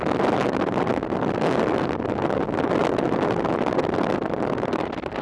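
Steady wind rushing over the microphone of a camera on a moving motorcycle, with the motorcycle running underneath.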